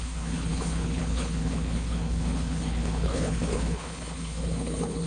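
Steady low machine hum, dipping briefly about four seconds in.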